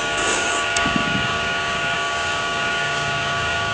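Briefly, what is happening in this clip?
Steady electrical hum and buzz made of several fixed tones over a light hiss.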